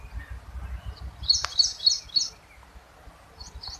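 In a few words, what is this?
bird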